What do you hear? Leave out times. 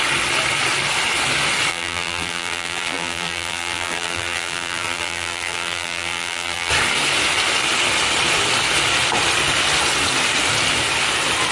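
Marinated chicken pieces sizzling steadily in hot oil in a pan.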